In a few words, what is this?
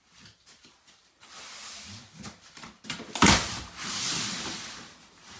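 cardboard box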